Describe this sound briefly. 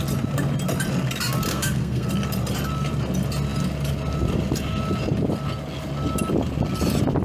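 Komatsu PC228USLC-3 excavator's six-cylinder turbo diesel running.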